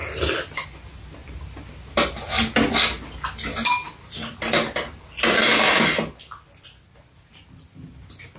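Metal spoons and chopsticks clinking and scraping against ceramic soup and rice bowls during a meal. A cluster of sharp clinks comes a couple of seconds in, one ringing briefly, then a longer scraping noise, and it goes quieter in the last few seconds.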